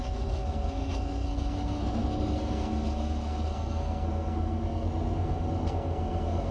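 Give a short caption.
Race car engine heard from inside the cabin, revving up and down as the car is driven hard around the track, over a steady drone of road and wind noise.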